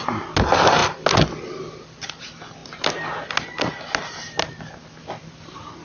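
Handling noise from a handheld phone camera being moved about: rubbing with two loud thumps about half a second in, then a string of five or so sharp clicks and knocks.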